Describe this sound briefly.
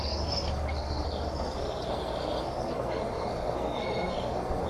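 Bald eagle eaglets giving repeated high, squealing food-begging calls over a fish. Under them run a steady rushing noise and a low hum from the nest camera's microphone.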